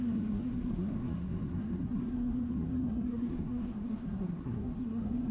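Steady low hum of the KA Kertajaya passenger train, holding one unchanging pitch, with a few faint, sharp clicks scattered through it.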